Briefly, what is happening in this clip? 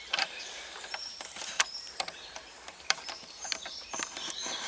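Wood crackling and snapping irregularly in a small folding box stove under a boiling pot.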